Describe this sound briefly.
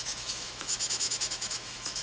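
Colorless blender pencil rubbing over layered colored pencil on paper in quick small strokes and circles, blending the colours together.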